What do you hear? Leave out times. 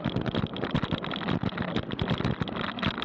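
Wind and road noise buffeting the microphone of a bicycle-mounted action camera while riding in city traffic, full of constant crackle and rattle.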